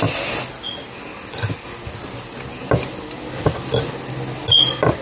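Scattered light clicks and taps, with a short rustle at the start: a kitchen knife and a frosting tub being handled on a counter.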